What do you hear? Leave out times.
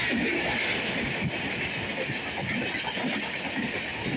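Indian Railways express passenger coaches passing close by at speed: a continuous rush of wheels on rail with dense rhythmic clatter over the rail joints, and a steady high-pitched squeal above it. The sound eases slightly as the last coaches go by.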